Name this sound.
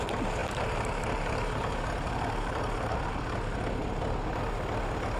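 tractor engine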